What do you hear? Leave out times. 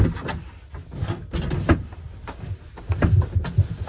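Wooden pull-out base of a vintage trailer's convertible couch being tugged and jiggled: repeated knocks, thumps and scrapes of wood on wood at irregular intervals. The frame is sticking and will not slide out, worn with age.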